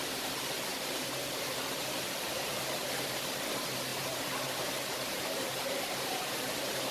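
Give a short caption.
Steady rushing background noise of a public aquarium viewing hall, even and unbroken, with a faint low hum underneath.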